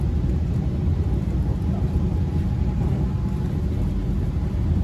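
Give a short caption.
Steady low rumble and whir inside a rubber-tyred MRT Yellow Line monorail car (Alstom Innovia Monorail 300), with a faint steady tone over it.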